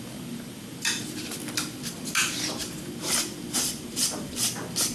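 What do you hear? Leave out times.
Hard plastic parts of a YSI sonde being handled: clicks as the gray storage sleeve comes off.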